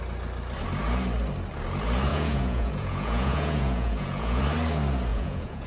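Audi 2.0 TDI BPW four-cylinder pumpe-düse diesel engine idling, then revved up and back down several times, about once a second, before settling back to idle. The engine has just been restarted after a rocker cover refit, with oil pressure still building to the hydraulic lifters.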